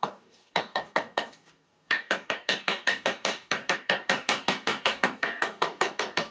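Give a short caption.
Rapid light rapping of a small tool against a wooden sand-casting mold box (cope and drag), to break the rammed sand loose before the box is separated and the pattern drawn. It starts as a few short runs of taps.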